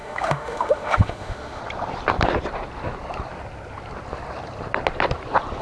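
Seawater splashing and sloshing around a handheld camera at the surface as it dips under and comes back up, with irregular sharp splashes over a steady watery hiss.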